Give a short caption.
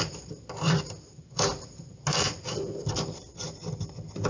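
A screwdriver is twisted and scraped by hand into a plaster wall, grinding out a hole through the skim along a hairline crack.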